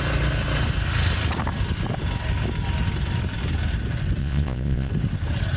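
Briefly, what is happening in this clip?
Riding on a small motor scooter: wind rumbling over the microphone with the scooter's engine running underneath.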